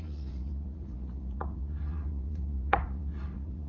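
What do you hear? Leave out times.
Crayon strokes scratching on paper laid on a tabletop.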